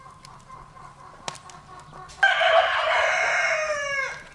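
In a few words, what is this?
rooster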